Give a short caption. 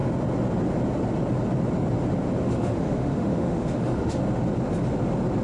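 Steady cabin noise of a Boeing 777-200 in cruise flight: the even rush of airflow and jet engines heard inside the cabin, with a few faint clicks now and then.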